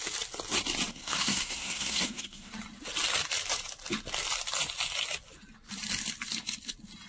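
Dry wafer sheets being crushed by hand in a stainless steel bowl: a dense, irregular crackling and crunching that thins out and grows fainter in the last two seconds or so.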